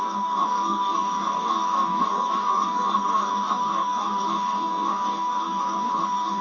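Steady hiss with a constant high whine, and a faint regular pulsing beneath it.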